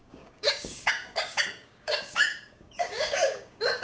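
A dog chewing a durable blue rubber squeak toy, squeezing out a string of short squeaks about once a second.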